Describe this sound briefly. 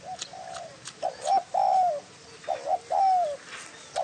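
A bird calling over and over.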